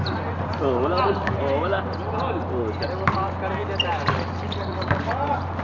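Basketball game in progress: players' and onlookers' voices calling out across the court, with a few sharp, irregular thuds of the ball bouncing on the concrete, over a steady low hum.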